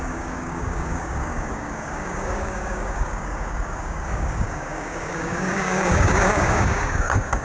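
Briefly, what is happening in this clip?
Small RC quadcopter's electric motors and propellers buzzing as it flies overhead, growing louder as it comes close, with wind on the microphone.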